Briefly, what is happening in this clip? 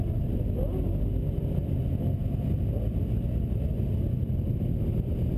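Motorcycle engine running at riding speed, heard from a camera mounted on the bike, with the steady rumble and wind buffeting of a moving ride; other motorcycles in the group mix in.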